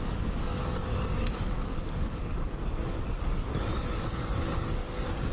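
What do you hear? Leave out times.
Yamaha R15 V3's single-cylinder engine running on the move, its pitch rising and falling again and again with the throttle and gear changes.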